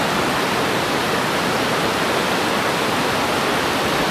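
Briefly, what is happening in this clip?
Ausable River running over shallow rocky rapids: a steady, even rush of water.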